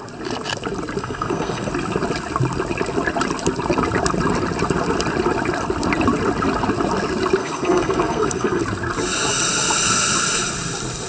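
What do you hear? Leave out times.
Underwater sound around a scuba diver.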